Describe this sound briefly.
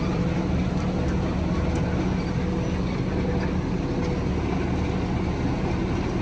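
Heavy truck's Mercedes-Benz MBE900 diesel engine running steadily, with a steady hum over it.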